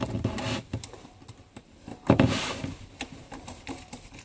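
Small clicks and scrapes of a screwdriver working a screw on a plastic terminal block while the cable wires are handled, with a brief louder rustle about two seconds in.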